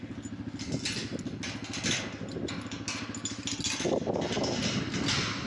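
Farm motorbike engine idling with a fast, even putter, revving up briefly about three and a half seconds in. A few short metallic clanks come from the steel mesh gate being handled.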